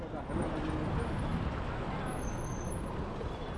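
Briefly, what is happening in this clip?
Steady city traffic noise from cars passing on the road beside a bike lane, with low wind rumble on the microphone of a camera riding on a moving bicycle.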